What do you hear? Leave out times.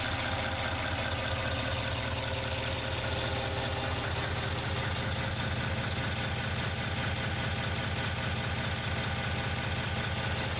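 MTU 16V2000 M96L V16 marine diesel engine idling steadily.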